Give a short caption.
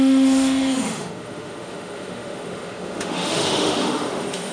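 Brother Speedio S700X1 CNC milling machine running under flood coolant.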